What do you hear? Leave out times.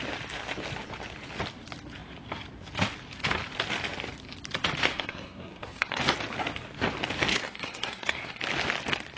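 Plastic candy bag crinkling and paper goodie bags rustling as wrapped candies are handled and dropped in.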